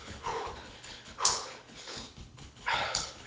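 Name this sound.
breathing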